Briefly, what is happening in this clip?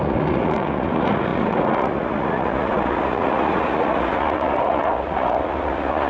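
Jet noise from MiG-29 fighters flying overhead in a mock dogfight, their twin RD-33 turbofan engines giving a loud, steady rumble that shifts slightly as the jets manoeuvre.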